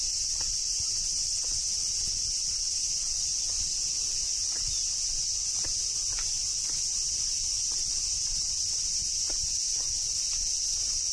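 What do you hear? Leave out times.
Steady, high-pitched drone of an insect chorus, with the faint irregular footsteps of someone walking on a stone-paved path beneath it.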